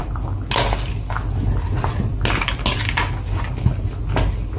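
Pot of mung bean and coconut milk stew boiling, with scattered pops and light crackles as a bundle of dry glass noodles (sotanghon) is dropped in; one sharper click about a second in.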